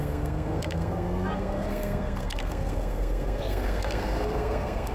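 A motor vehicle's engine running, its pitch rising slightly and then falling back, over a steady low rumble, with a few sharp clicks.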